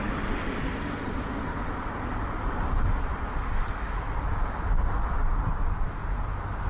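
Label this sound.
light aircraft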